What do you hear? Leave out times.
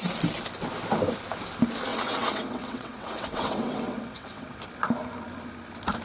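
Metal palette knife scraping and spreading oil paint in a string of irregular strokes, with a few sharp clicks between them.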